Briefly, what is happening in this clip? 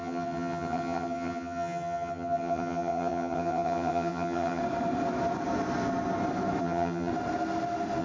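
A train moving through the station: a dense rumble under a steady, high-pitched tone.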